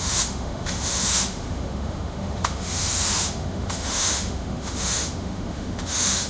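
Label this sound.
push broom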